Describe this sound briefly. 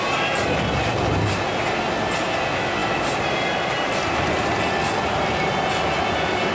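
Steady road and engine noise inside the cabin of a moving coach bus, with faint voices in the background.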